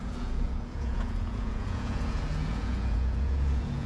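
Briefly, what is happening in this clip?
A Renault refuse truck's diesel engine and road noise heard from inside the cab while driving, the engine note rising and falling with speed.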